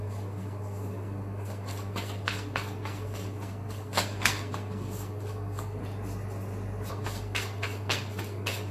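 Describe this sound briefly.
A deck of tarot cards being hand-shuffled, the cards clicking and slapping against each other in irregular runs.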